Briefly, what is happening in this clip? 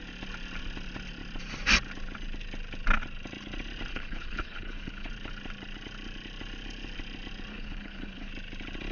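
Dirt bike engine running at low, steady throttle while riding a rough trail, with a few sharp knocks and clatter over rocks.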